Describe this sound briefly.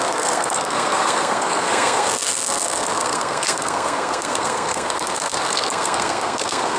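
Small wood-burning camp stove burning, a steady rush of flame with scattered crackles and pops from the burning wood.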